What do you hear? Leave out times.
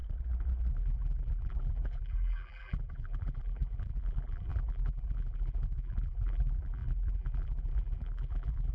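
Wind buffeting the camera microphone on a mountain bike descending a dirt and gravel downhill trail at speed, mixed with tyre noise and the rattle of the bike.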